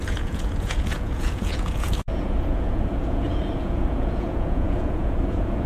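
DB class 232 'Ludmilla' diesel locomotive running with a steady low rumble and a steady drone; the sound drops out for an instant about two seconds in.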